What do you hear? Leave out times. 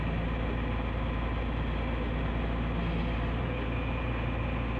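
Heavy diesel engine running steadily at a constant speed, with no change in pitch or load.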